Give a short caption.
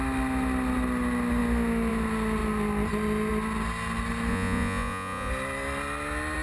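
1999 Yamaha R6's inline-four engine at racing speed on track, its pitch climbing under acceleration and falling off into corners, broken by several quick gear changes. Wind rumbles on the onboard camera's microphone underneath.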